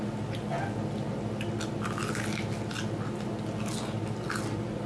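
Crunchy bites and chewing into the crisp crumb crust of fried breaded cheese sticks, a scatter of short crackles over a few seconds. A steady low hum runs underneath.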